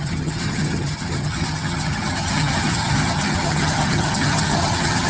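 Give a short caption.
Tractor engine running steadily.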